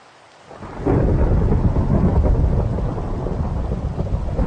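Rain falling with a faint steady hiss, then a long rumble of thunder that swells up quickly about a second in and keeps rolling.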